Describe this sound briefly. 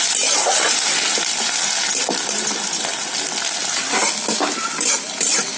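Sliced onion sizzling in hot oil in an iron kadai, with a metal spatula scraping and clinking against the pan at irregular intervals as it is stirred.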